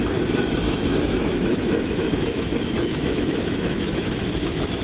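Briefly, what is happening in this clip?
Freight cars of a mixed freight train, covered hoppers and boxcars, rolling past: a steady, unbroken noise of steel wheels on the rails, heaviest in the low end.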